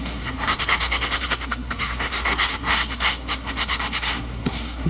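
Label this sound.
paper towel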